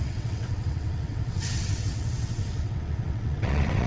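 Semi-truck's diesel engine running under a steady low drone, heard from inside the cab, with a brief hiss of air about one and a half seconds in. Near the end the noise grows louder and rougher.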